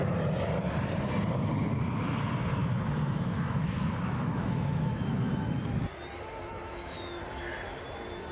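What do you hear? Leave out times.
Turkish Air Force F-16 jet on landing approach with its gear down.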